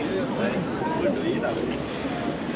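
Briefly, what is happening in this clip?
Outdoor crowd chatter: many people talking at once in overlapping conversations, a steady blend of voices with no single speaker standing out.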